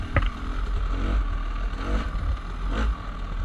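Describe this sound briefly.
Dirt bike engine running and revving along a rough trail.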